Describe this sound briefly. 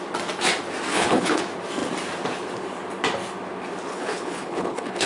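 Cardboard mailer box being handled and opened.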